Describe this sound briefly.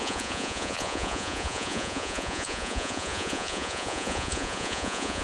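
Mountain stream rushing steadily, with a few faint clicks and rustles of gear being handled over it.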